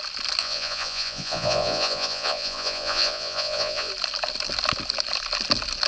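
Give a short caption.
Underwater sound through an action camera's waterproof housing: a constant crackle of small clicks and hiss, with a faint wavering tone underneath.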